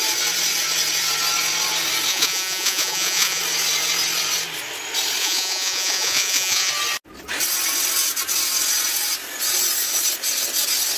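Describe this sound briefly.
Angle grinder with a sanding disc running against a steel knife blade, a loud, steady grinding hiss.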